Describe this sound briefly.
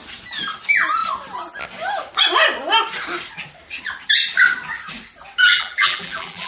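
Mini goldendoodle puppies yipping and barking in quick high-pitched bursts.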